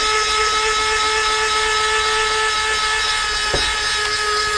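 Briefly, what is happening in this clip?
Electric retract on a Hangar 9 F4U-1D Corsair model's tail wheel, whining steadily as it slowly draws the wheel and its doors up, with a few light clicks.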